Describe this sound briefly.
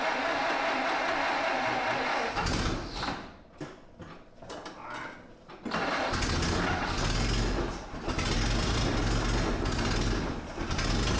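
Ford Model T four-cylinder engine being started.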